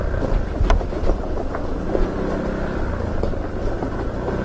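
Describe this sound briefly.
Motorcycle engine running as it is ridden along a rough track, with scattered knocks and rattles from the bumps.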